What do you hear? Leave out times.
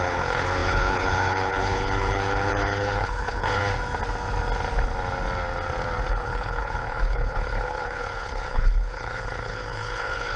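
YD100 two-stroke motorized-bicycle engine fitted with a window piston, running steadily, its pitch rising and falling slowly several times as the throttle is opened and eased off.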